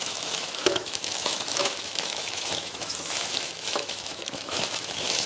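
Clear plastic wrapping bags crinkling and rustling as they are pulled off and tossed aside, with a few sharper clicks.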